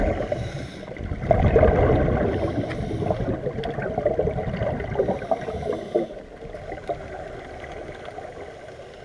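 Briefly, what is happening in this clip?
Scuba diver breathing through a regulator, recorded underwater.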